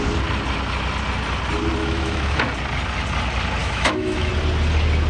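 Crane truck's engine running steadily, with a short mid-pitched hum coming and going a few times. A sharp click about four seconds in, after which the low engine hum grows stronger.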